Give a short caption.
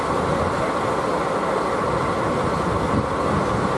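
Steady, even train noise with no clear rhythm.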